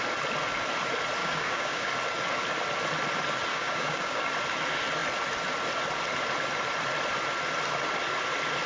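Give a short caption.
Small rocky mountain stream babbling over stones and shallow riffles: a steady, gentle rush of water.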